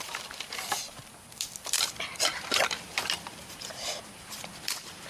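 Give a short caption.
Dry wooden sticks being gathered and laid in a pile on the forest floor, with irregular clacks of wood on wood and crackling of twigs and dry leaves.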